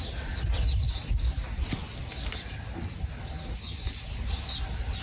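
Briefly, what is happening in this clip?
Small birds chirping on and off, short high chirps scattered throughout.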